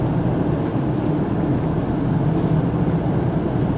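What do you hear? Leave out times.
Steady low rumble with a faint hum, the engine and ventilation drone of the cruise ship MSC Lirica carried across the water as she comes in at slow speed.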